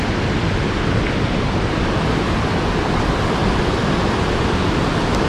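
Steady, even rush of river water spilling over a waterfall close by, with one small click near the end.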